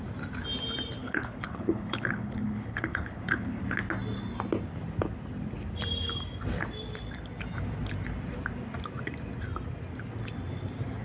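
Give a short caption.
Close-up biting and chewing of pieces of a fired-clay surai (water pot) coated in red clay paste.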